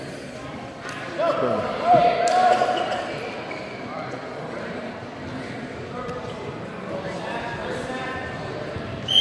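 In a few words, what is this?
whistle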